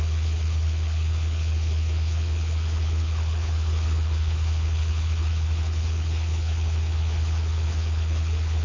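Steady low drone of a double-decker bus in motion, heard inside on the upper deck: engine and road rumble with an even hiss above it.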